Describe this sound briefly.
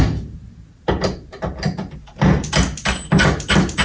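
Knocks and clatter of tools and mount hardware being handled, in short bursts with pauses between.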